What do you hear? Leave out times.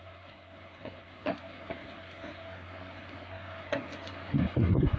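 Someone eating with her fingers from a ceramic plate: a few light clicks over a steady low hum.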